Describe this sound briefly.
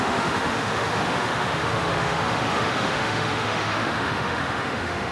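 Heavy military truck diesel engines running, cut into several shots.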